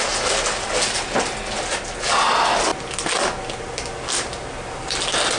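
A cardboard box of crackers being handled and rustled, with a few light knocks and two stretches of crinkling noise, one about halfway through and one near the end.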